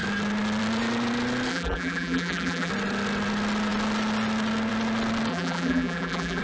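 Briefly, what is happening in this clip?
Motorcycle engine accelerating from a roundabout, its pitch rising.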